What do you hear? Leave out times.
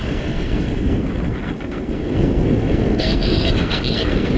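Airflow buffeting the microphone of a camera carried in flight under a tandem paraglider: a loud, steady rumble of wind noise.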